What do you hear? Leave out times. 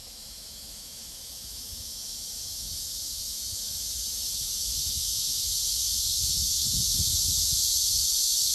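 Cicadas buzzing in a chorus.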